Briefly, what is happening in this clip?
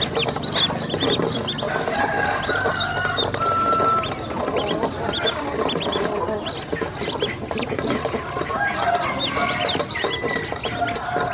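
A group of ducklings peeping continually while they dabble at seed feed in a stainless steel bowl of shallow water, with many small clicks and splashes from their bills and paddling.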